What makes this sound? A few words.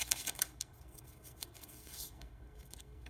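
card pack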